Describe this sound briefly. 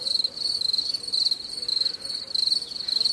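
Cricket chirping in a steady, even rhythm of high-pitched pulses.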